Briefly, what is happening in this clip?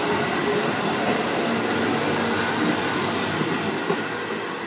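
Amtrak Amfleet passenger coaches rolling past close by, a steady rumble and hiss of steel wheels on rail.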